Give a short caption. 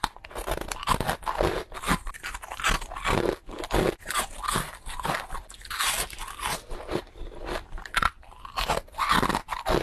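Frozen foam ice cubes being bitten and chewed.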